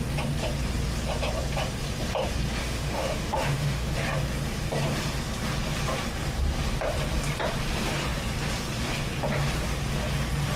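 A spatula stirring chicken dalgalbi in a frying pan, with irregular scrapes and clacks against the pan about once a second over a faint sizzle.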